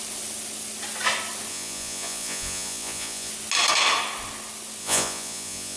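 Kitchen clatter: a small knock, then a loud pair of clinks with a brief ring about three and a half seconds in, then one more knock, as dishes or utensils are handled over a faint steady hum.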